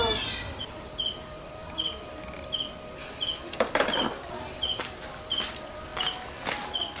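Crickets chirping at night: a steady, fast-pulsing high trill that runs on without a break, with a second insect's short chirps repeating at an even pace over it.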